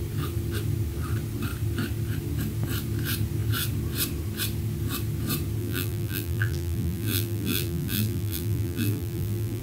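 Safety razor scraping through lathered stubble in short, quick strokes, about three a second, faint over a low steady hum.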